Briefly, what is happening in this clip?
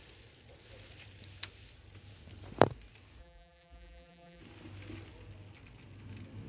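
Plastic toy vehicles being moved and bumped by hand: scattered light clicks and rustles.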